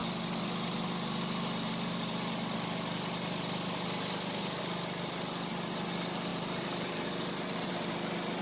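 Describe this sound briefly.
Portable band sawmill's small gasoline engine running.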